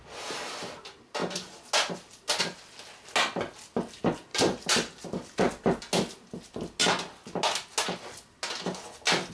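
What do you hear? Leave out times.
Hands pressing and patting raw ground-beef meatloaf mixture into an enamelled roasting pan.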